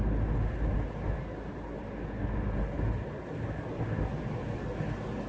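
Car driving along a road, heard from inside the cabin: a steady low rumble of tyres and engine, swelling louder for about a second near the start.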